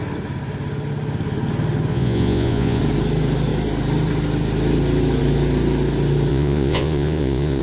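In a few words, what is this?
engine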